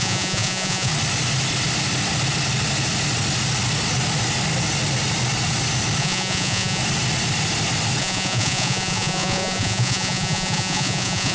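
Pulling tractor's engine idling steadily, a constant low rumble with no revving.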